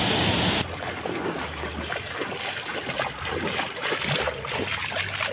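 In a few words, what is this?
floodwater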